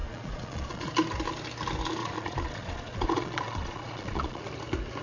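Thick blended green juice poured from a blender jar into a voile cloth strainer, splashing and gurgling, busiest from about half a second in until about three and a half seconds in.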